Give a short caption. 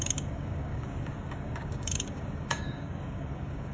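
Hand wrench working a nut in a motorcycle engine's open clutch-side case.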